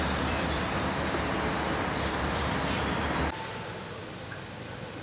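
Outdoor background noise with small birds chirping, cut off abruptly about three and a half seconds in, leaving quiet room tone.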